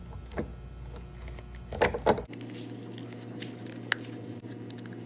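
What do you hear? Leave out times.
Sharp metal clicks from a press setting brass rivets through leather on a steel anvil, over a low steady hum that comes and goes.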